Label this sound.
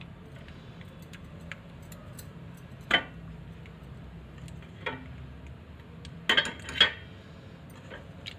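kitchen utensils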